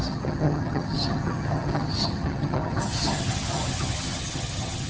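Steam locomotive running, a low rumble with short regular puffs about once a second. About three seconds in, a loud steam hiss starts and carries on.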